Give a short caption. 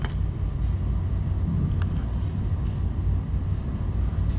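Steady low rumble in a large indoor hall.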